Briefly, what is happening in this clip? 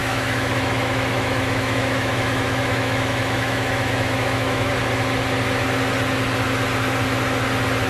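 A 2007 GMC Denali's engine idling steadily.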